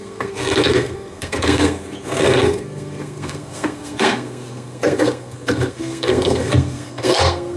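Pencil scratching lines onto a rough, weathered pallet board in a series of short strokes, with a sharp tap about halfway through and a louder sharp stroke near the end.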